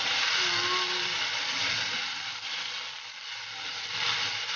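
Chicken pieces sizzling in a pan as they are stirred. The water has cooked off and they are frying in their own rendered fat. The sizzle eases a little about three seconds in, then picks up again.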